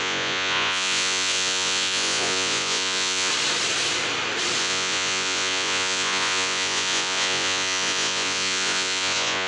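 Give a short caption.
Cordless drill work on a metal coffee-table frame: scattered metal clinks and knocks over a steady hiss.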